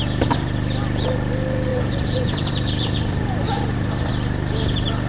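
Small birds chirping and twittering over a steady electrical hum. A single sharp click sounds about half a second in.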